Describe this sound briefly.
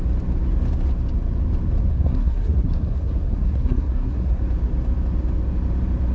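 Car driving at steady speed on a paved road: a continuous low rumble of engine and tyres, with a few faint ticks now and then.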